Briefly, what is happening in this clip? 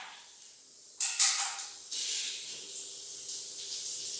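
Water spraying and trickling from pellet holes in water-filled plastic soda bottles, a steady hiss.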